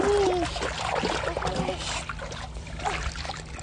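Shallow muddy water splashing and sloshing irregularly as feet wade through it, with a short voice heard in the first moment.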